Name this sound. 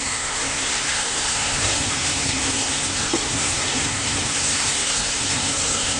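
frying pan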